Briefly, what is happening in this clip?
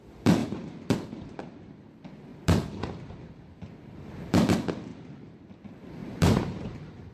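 Aerial fireworks shells bursting.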